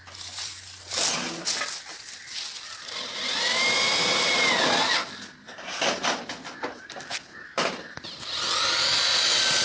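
Power drill driving screws through corrugated metal roofing sheets, in two runs of a few seconds each, the second starting about eight and a half seconds in, its whine gliding up and down in pitch. Sharp knocks and clicks of handling on the metal roof come between the runs.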